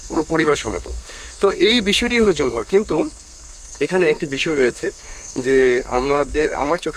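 A man talking, with a steady high-pitched drone of insects behind him.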